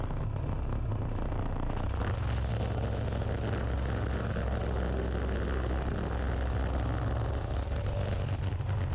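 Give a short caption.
Tecumseh 5 hp single-cylinder four-stroke go-kart engine running steadily on a test run of a newly fitted centrifugal clutch.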